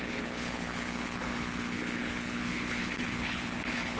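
Steady electrical hum with faint handling sounds, and one sharp knock about three seconds in.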